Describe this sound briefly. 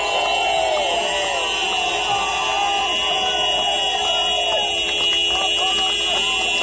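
A crowd cheering and shouting, many high voices overlapping. A steady high-pitched tone sounds underneath the whole time.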